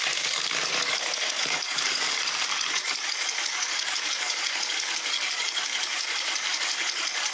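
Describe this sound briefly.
Small wind-up toys running on a tabletop, their clockwork buzzing in a fast, steady rattle as they knock about among plastic letters.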